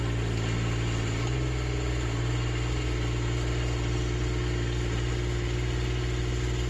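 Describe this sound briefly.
Engine of a Skylift Mini-Derrick tracked digger derrick running steadily as the machine creeps on its tracks at slow travel speed.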